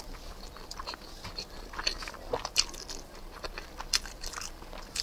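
Close-miked eating: a person chewing and biting into grilled, spice-coated skewered food, heard as many irregular short chewing clicks, the loudest about two and a half seconds in.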